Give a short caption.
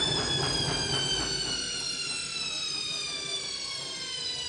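Synix 7 kg front-loading washing machine coming off a spin.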